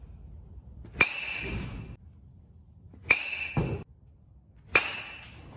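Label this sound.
baseball bat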